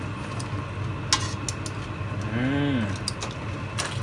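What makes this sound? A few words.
tongs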